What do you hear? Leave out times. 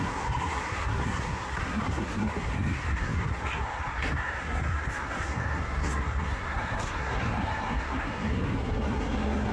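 Outdoor ambience: a steady low rumble on a handheld phone's microphone, with a few faint clicks scattered through.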